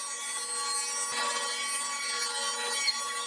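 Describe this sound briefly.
Table saw running and ripping a thin strip of wood: a steady motor whine with the hiss of the blade cutting.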